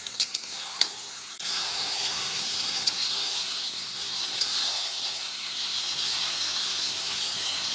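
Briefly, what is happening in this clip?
Chicken curry frying in a large metal wok, a steady sizzle, with a metal spatula scraping and clicking against the pan as it is stirred.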